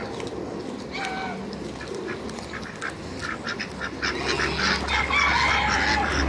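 Domestic fowl calling: a short call about half a second in, then a cluster of calls mixed with sharp clicks over the last few seconds.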